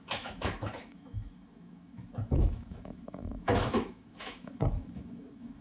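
Russian blue cat jumping and scrambling about a carpeted cat tree after a wand toy: a series of dull thumps and knocks, the loudest nearly two and a half and three and a half seconds in.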